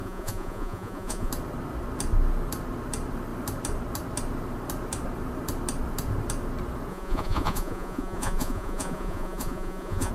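Computer keyboard keys clicking irregularly, about two a second, over a faint steady low hum.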